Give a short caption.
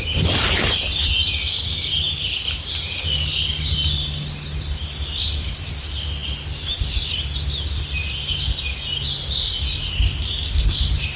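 Mostly near silence.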